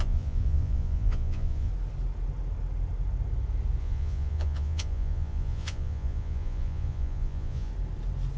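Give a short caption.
Cadillac Escalade ESV at idle, heard from inside the cabin as a steady low rumble.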